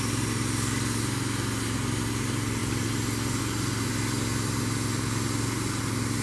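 Hand-held hot-air plastic welding gun running steadily: a constant motor hum under a rush of hot air, as a pond-liner seam is heat-welded.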